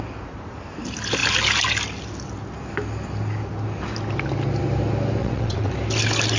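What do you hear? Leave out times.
Water poured from a jug into a stainless steel pot holding raw meat, in two splashing pours.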